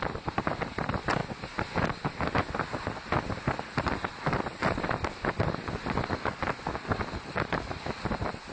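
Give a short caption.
Wind buffeting the microphone in rapid, choppy gusts, over the running noise of a moving passenger train.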